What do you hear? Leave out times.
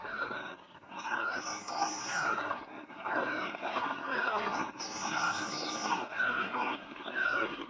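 Forest birdsong.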